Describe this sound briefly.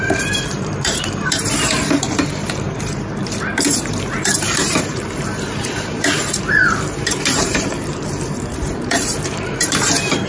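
Metal slotted spoon stirring and scraping a paneer, corn and vegetable mixture in a stainless steel pressure cooker, clinking against the pot's sides at irregular moments.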